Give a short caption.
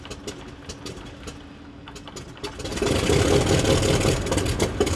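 Grumman F6F Hellcat's Pratt & Whitney R-2800 radial engine being started: the starter cranks the propeller over with quiet regular ticking.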